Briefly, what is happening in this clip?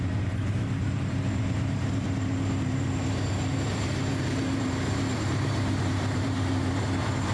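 Double-stack intermodal freight train rolling past at steady speed, its wheels and cars making a continuous low rumble.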